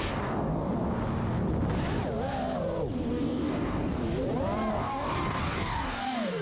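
Brushless motors and propellers of a GEPRC Mark 5 FPV quadcopter whining. The pitch drops sharply just after the start as the throttle is cut, then rises and falls several times as the throttle is worked, over a steady rushing noise.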